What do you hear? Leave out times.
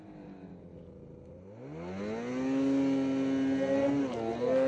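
Snowmobile engine running at low revs.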